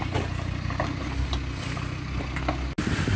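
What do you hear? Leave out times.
Land Rover Discovery's engine running at low revs as it crawls over a rocky track, with stones clicking and knocking under the tyres.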